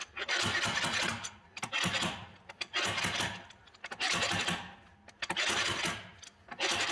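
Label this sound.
slide hammer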